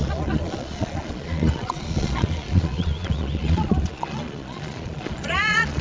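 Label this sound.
footsteps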